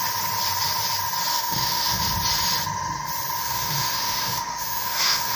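Harder & Steenbeck Ultra airbrush spraying thinned enamel paint at about 20 psi: a steady hiss of air, cut off briefly twice, about two and a half seconds in and again about four and a half seconds in, as the trigger is let off, over a steady low hum.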